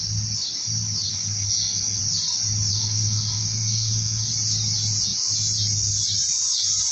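Rhythmic high-pitched chirping from an animal, about two chirps a second, over a low steady hum.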